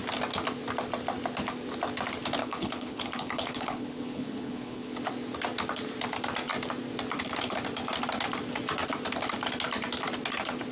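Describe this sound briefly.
Typing on a computer keyboard: runs of rapid key clicks broken by short pauses.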